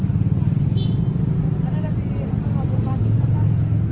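Street traffic passing close by, mostly motorcycles and cars, heard as a steady low engine rumble.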